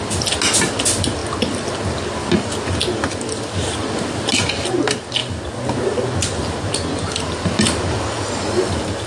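Metal spoons clinking and scraping on ceramic plates and a cooking pot while eating, in irregular sharp clinks; the loudest come about half a second in and near the middle.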